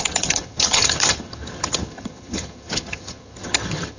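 Plastic packaging crinkling and clicking as hands unwrap a trading card in a clear hard plastic holder: a dense run of crackles in the first second or so, then scattered light clicks.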